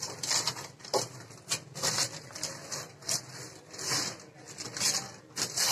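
Aluminium foil crinkling in short, irregular rustles as it is unwrapped and pulled off a chilled coconut roll, with the loudest crackle near the end as the sheet is lifted away.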